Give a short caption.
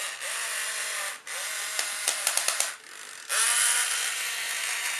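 Tyco Monster Traxx RC toy's electric drive motors and gearboxes whining, on a fully charged battery and the high setting.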